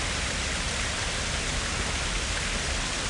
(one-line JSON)
{"title": "Marin County, CA, USA - Fern Creek - Muir Woods", "date": "2016-01-12 14:40:00", "description": "Recorded with a pair of DPA 4060s and a Marantz PMD661", "latitude": "37.91", "longitude": "-122.58", "altitude": "150", "timezone": "America/Los_Angeles"}